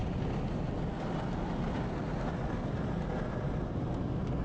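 Steady rumbling noise of wind and rain around a car, heard from inside the cabin, with a few faint ticks of raindrops on the glass.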